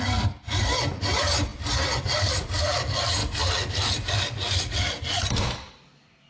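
Hand hacksaw cutting through a plastic drawer catch held in a bench vise: quick, even back-and-forth strokes, about two to three a second. The sawing stops about five and a half seconds in, just after a sharp click as the cut-off piece comes free.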